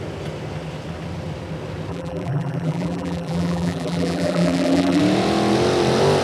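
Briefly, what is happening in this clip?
Mini modified pulling tractor's engine running quietly.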